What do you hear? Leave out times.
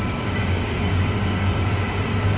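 Steady hum of a running electric motor-driven pump: a low drone with several thin, steady high tones above it. It is the jockey pump, which runs almost continuously to keep the firewater line pressurized.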